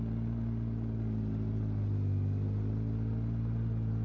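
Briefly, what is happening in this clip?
Engine of the vehicle towing a wakeboarder through snow, running steadily under load.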